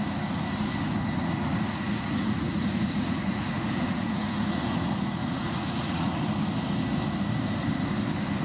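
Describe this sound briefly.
New Holland CR7.90 combine harvester running at full work while cutting wheat.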